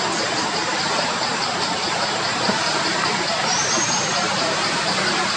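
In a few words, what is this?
forest ambience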